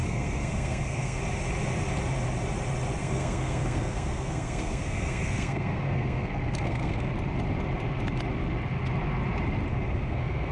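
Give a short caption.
3T Strada road bike ridden along a road: steady wind and tyre noise with light ticks and rattles from the bike.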